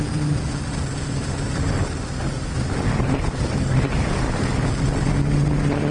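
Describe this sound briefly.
Multirotor drone's LD Power MT4010 475 KV motors and 13-inch carbon propellers humming steadily in flight, heard from the onboard camera.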